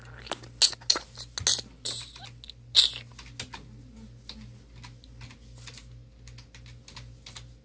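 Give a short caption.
Computer keyboard being typed on in irregular runs of key clicks, over a steady low hum.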